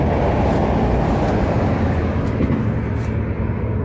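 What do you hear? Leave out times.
A road vehicle driving past.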